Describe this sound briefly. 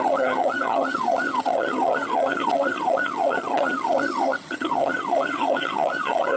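Police car siren on its fast yelp setting.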